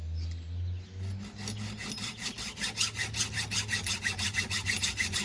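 Dull hand hacksaw cutting with fast, even back-and-forth strokes, settling into a steady rhythm after about a second and a half, over a low steady hum.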